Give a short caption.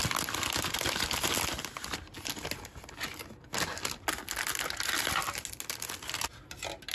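Crinkling plastic packaging of a Kracie Neru Neru Nerune candy kit, handled in uneven bursts as the bag is torn open and its plastic tray and sheet of powder packets are taken out.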